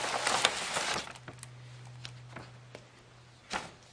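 Glossy printed mailer bag rustling and crinkling as a stack of papers and a plastic-wrapped sticker book slide out of it, dying down after about a second. A few light ticks follow, and one sharper click near the end.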